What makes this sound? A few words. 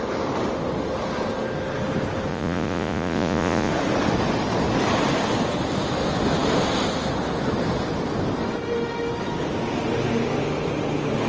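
ocean waves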